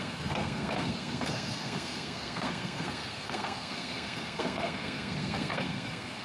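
Vintage wooden railway passenger carriages rolling slowly away on jointed track: irregular clicks and clunks from the wheels and couplings over a low rumble.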